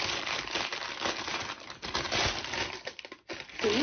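A paper gift bag being crinkled and rustled as it is opened by hand, irregular crackling for about three seconds. Near the end a woman says a drawn-out 'ooh' that rises and then falls in pitch.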